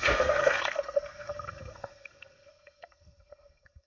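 A loud splash of water in the first second, dying away over the next two seconds into scattered drips and trickles. A faint steady hum runs underneath.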